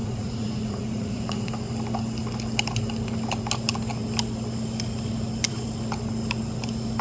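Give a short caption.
Steady low electrical hum in a quiet room, with about fifteen faint, scattered clicks and ticks.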